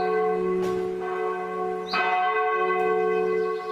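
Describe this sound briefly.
Protestant church bells ringing from the tower.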